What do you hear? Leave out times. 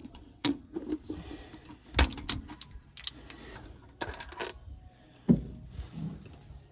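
Metal oil filter canister on a truck engine being turned and worked loose by hand: scattered clinks, rubbing and scraping.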